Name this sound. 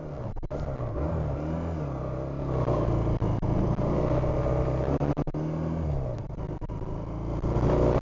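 motorcycle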